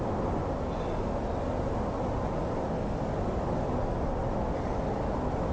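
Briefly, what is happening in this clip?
Low, steady rumble of a glacier's calving face breaking apart and huge icebergs rolling over, with no distinct cracks standing out.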